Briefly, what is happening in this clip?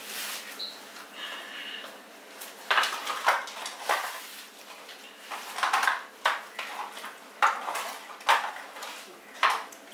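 Food packaging handled at a table.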